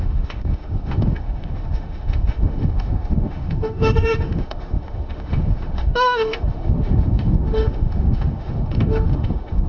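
A vehicle horn tooting four times: a half-second toot about three and a half seconds in, a longer, louder one about two seconds later, then two short ones. Underneath runs the steady rumble and rattle of a bicycle riding over a rough dirt road, with wind on the microphone.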